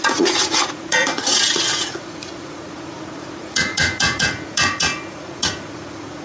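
Perforated steel spoon stirring soft-boiled rice in an aluminium pot, scraping and knocking against the pot's sides. A quick run of sharp, ringing metal clinks comes about three and a half seconds in, over a faint steady hum.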